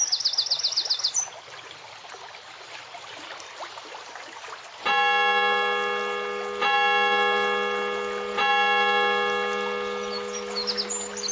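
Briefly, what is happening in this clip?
Ambience fading in: steadily running fountain water with small birds chirping.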